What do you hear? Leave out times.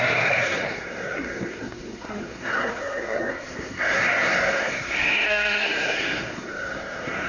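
Dorset sheep and lambs bleating over and over at a hay feeder, many short calls overlapping throughout, with a few dull low knocks in between.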